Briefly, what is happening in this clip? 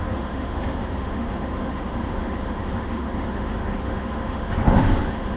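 Steady cabin noise of a moving vehicle.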